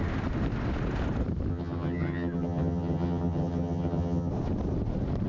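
On-ride sound of the Juvelen roller coaster train running along its track: wind buffeting the microphone over a steady low rumble of the cars. Twice a short high whoop rises and falls.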